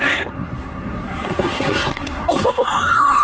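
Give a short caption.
A young woman's voice making short wordless vocal sounds.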